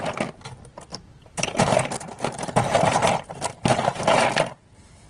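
Loose plastic LEGO minifigures and parts clattering and rattling against each other as a hand rummages through them in a cardboard box, in several short spells with a lull near the end.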